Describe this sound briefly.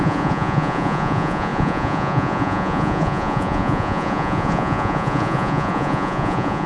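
Car driving along a road: steady engine hum and tyre and road noise.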